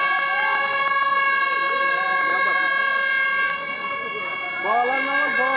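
A loud, steady horn-like tone held on one pitch, with voices shouting underneath that grow louder near the end.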